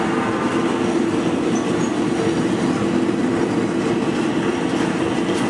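Diesel passenger train running at a steady speed, heard from inside the front of the train: a continuous drone with rumbling wheel-on-rail noise.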